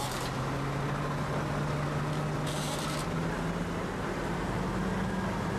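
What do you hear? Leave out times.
A Scania R500's six-cylinder diesel engine running as the tractor unit drives slowly at low speed.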